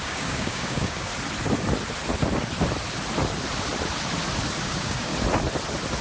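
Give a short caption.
Storm wind and heavy rain blowing steadily, a dense rushing noise.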